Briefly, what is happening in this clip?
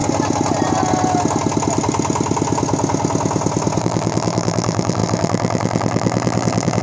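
Single-cylinder diesel engine of a two-wheel walking tractor (công nông) chugging steadily as it pulls a trailer loaded with rubber-wood firewood.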